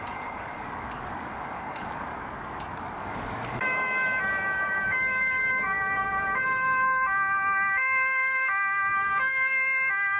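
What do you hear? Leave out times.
Dutch ambulance two-tone siren alternating between a high and a low note.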